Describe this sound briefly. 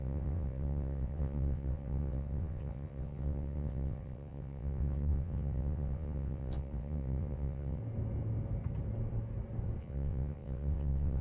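Car driving at highway speed: a steady low drone of engine and tyres, with a few short knocks.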